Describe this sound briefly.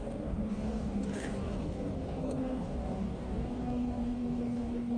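Car tyres humming over an open steel-grid bridge deck, heard from inside the car.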